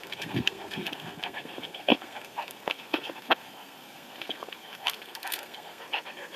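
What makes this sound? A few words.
dog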